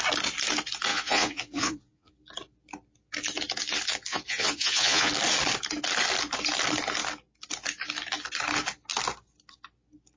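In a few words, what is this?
card pack wrapper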